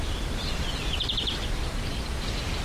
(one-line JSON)
{"title": "Aukštadvario seniūnija, Litauen - Lithuania, farm house, countryside in the mornig", "date": "2015-07-03 07:00:00", "description": "Behind the barn in the morning time on a mellow warm summer day. the sounds of morning birds, cicades and in the distance a dog from a nearby farm house.\ninternational sound ambiences - topographic field recordings and social ambiences", "latitude": "54.63", "longitude": "24.65", "altitude": "167", "timezone": "Europe/Vilnius"}